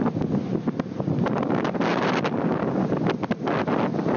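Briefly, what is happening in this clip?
Road and engine noise of a moving vehicle heard from on board, with wind buffeting the microphone.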